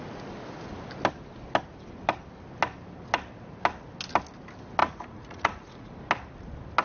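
A hand tool striking wood in a steady series of sharp blows, about two a second, about fourteen in all, starting a little over a second in.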